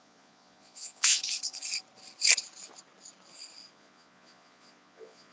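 A few short scratchy rustles close to an open microphone: a longer one about a second in and a brief one about two and a half seconds in, with a faint click or two between them.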